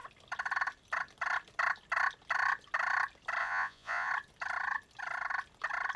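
Enticer Raspy Thunder glass-over-glass turkey pot call stroked with a wooden striker, giving a long run of soft yelps at about three notes a second.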